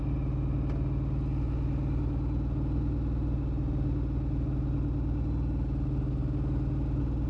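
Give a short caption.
A 2013 Ducati Monster 1100 EVO's air-cooled L-twin, breathing through a Termignoni exhaust, idles steadily.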